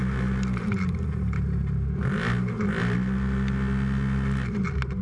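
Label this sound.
UTV engine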